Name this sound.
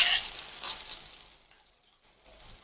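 frying oil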